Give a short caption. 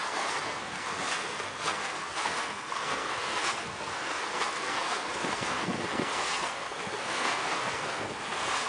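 Wind buffeting the microphone and water rushing past the hull of a sailboat under way, a steady hiss with frequent short surges.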